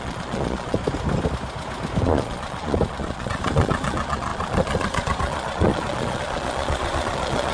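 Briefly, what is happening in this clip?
John Deere Model A tractor's two-cylinder engine running with a steady pulsing exhaust beat and a few sharper pops.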